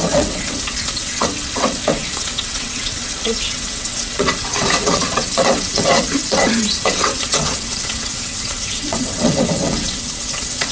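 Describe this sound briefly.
Food sizzling in a little hot oil in an aluminium pot, with a spoon stirring it and now and then clicking and scraping against the pot.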